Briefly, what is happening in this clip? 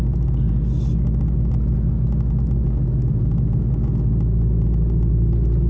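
Car's engine hum and tyre rumble heard inside the cabin while driving, steady and low, with the engine note shifting pitch a few times as the speed changes.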